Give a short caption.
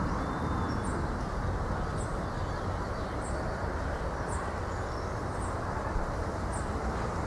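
Wind rumbling on the microphone as a breeze blows through the coconut palms.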